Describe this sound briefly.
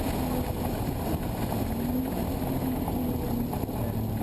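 Race car engine heard from inside the cabin, accelerating hard through the gears.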